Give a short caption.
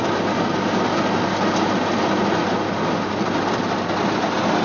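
Heavy hurricane rain and wind beating on a vehicle's roof and windshield, heard from inside as a dense, steady rush.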